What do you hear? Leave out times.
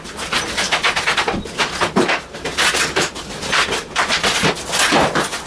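Thin polyethylene sheeting crinkling and rustling in quick, irregular crackles as it is spread out and stepped on.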